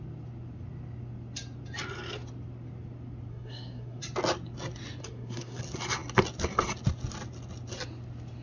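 Small handling noises: fingernails and fingertips clicking and scraping against a plastic jar of nail dip powder on a tabletop, a quick run of sharp clicks loudest about six seconds in, over a steady low hum.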